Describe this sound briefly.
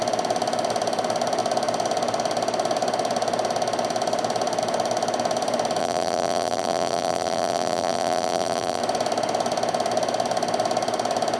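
Home-movie film projector running: a steady mechanical whir of its film-advance mechanism, unchanging throughout.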